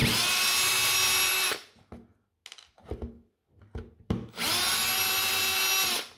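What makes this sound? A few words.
electric screwdriver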